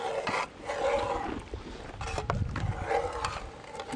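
People's voices making drawn-out vocal sounds rather than words, in a few separate stretches.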